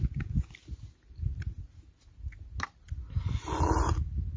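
A man takes a noisy sip from a small glass, about three and a half seconds in. Under it, wind rumbles on the microphone, with a few faint clicks.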